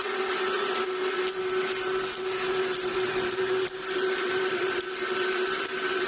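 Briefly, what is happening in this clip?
Metal lathe running.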